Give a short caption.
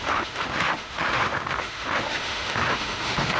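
Indian Railways passenger coach running at speed, heard from its open doorway: a continuous rush of wheel and track noise that keeps swelling and fading in loudness.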